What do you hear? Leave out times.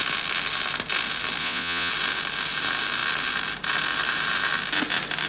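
MIG/MAG welding arc on thin car-body sheet steel. It starts with a few short stuttering strikes.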